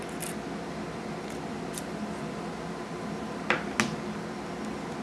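Small handling clicks as a SIM ejector pin releases the metal SIM card tray of a Samsung Galaxy S7 and the tray is worked out: a faint click at the start, a few light ticks, then two sharper clicks about a third of a second apart about three seconds in, over quiet room tone.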